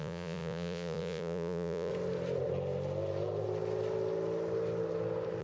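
Ferrari Enzo's V12 engine running at low revs as the car drives slowly past and away on wet pavement, a steady note that shifts in pitch about halfway through.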